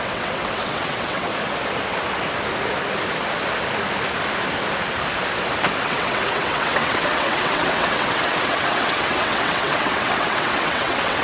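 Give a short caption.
River water rushing over rock ledges and rapids in a rocky gorge.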